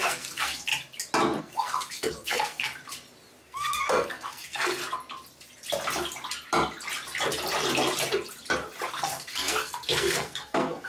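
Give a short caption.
Bathwater splashing and sloshing in a bathtub as a wet cat is washed by hand, in irregular scoops.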